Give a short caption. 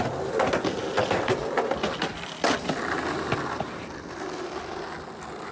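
Skateboard wheels rolling over concrete and asphalt, broken by sharp clacks as the board is popped and lands.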